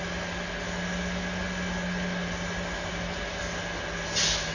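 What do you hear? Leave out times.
Vacuum pump running steadily with a low hum while it holds vacuum on the bagged hull during resin infusion.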